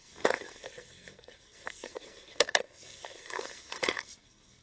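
Scattered rustles, knocks and steps of a person moving about and handling gear, with two sharp clicks a little past halfway.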